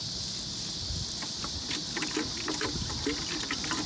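Comfrey tea sprinkling from a watering can's rose onto dry straw mulch and fallen leaves: a spatter of small crackling ticks from the drops, thickening from about one and a half seconds in. Under it runs a steady high chorus of insects.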